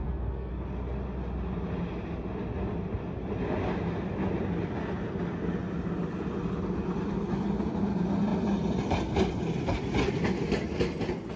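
Heritage electric streetcar approaching and passing on its street track, growing louder as it nears. A quick run of wheel clacks on the rails comes near the end.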